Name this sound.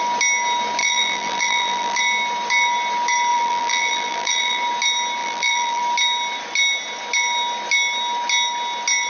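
locomotive bell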